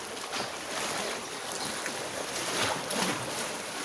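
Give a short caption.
Steady wash of sea waves and wind, with a few short high chirps now and then.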